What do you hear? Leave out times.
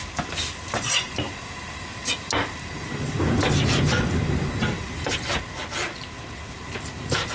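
Kitchen knife slicing through Pacific cod roe and knocking on a plastic cutting board: a run of sharp taps.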